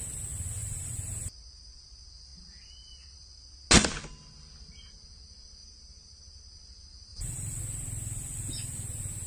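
A single air-rifle shot about three and a half seconds in: one sharp crack with a short tail. Steady high insect buzzing continues around it.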